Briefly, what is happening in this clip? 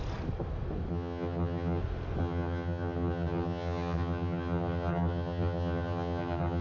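Wind rushing over the microphone of a Honda scooter rider at about 45 km/h, a steady low rumble with frequent short buffeting thumps, the scooter's running and tyre noise underneath.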